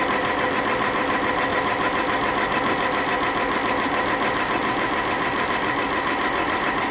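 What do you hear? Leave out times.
YHM CF Series CNC spring coiling machine running at speed, coiling and cutting 0.2 mm wire compression springs at about 400 a minute.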